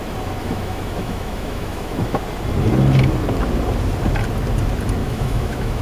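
Car engine running, heard from inside the cabin as a steady low hum, swelling louder about two and a half seconds in as an engine is revved.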